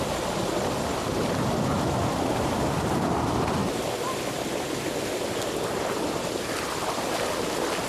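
Wind buffeting a clip-on microphone: a steady low rumble that eases about four seconds in.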